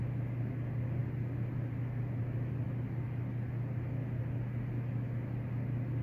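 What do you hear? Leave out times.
A steady low hum with a noisy hiss over it, unchanging throughout.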